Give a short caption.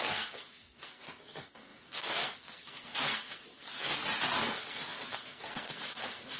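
Clear plastic stretch wrap crinkling and tearing as it is cut and pulled off a wrapped bag, in irregular rustles with several louder rips.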